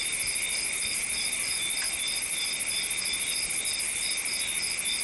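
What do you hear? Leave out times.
Chorus of crickets chirping steadily, several high trills at different pitches layered over one another, some of them pulsing.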